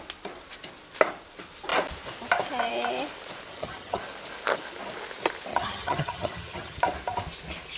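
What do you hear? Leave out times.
A knife knocking and scraping against an aluminium pot as a whole chicken is turned in it, in irregular clicks over a faint sizzle of cooking.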